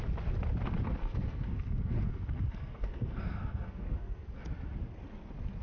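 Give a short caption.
Wind buffeting a helmet-mounted camera's microphone while a mountain bike descends a dry dirt trail, with tyres crunching over the ground and the bike rattling and clicking over rough spots.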